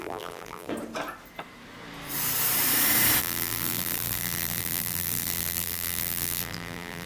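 Aerosol can of Nano Protech electrical protective coating spraying a steady, loud hiss for about four seconds, starting about two seconds in and cutting off sharply. Before it come a few light clicks and handling knocks.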